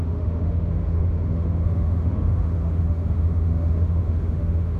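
Steady low road-and-engine drone inside a sound-insulated compact sedan's cabin at 120 km/h, heard close to the footwell floor. Little engine sound comes through the added insulation.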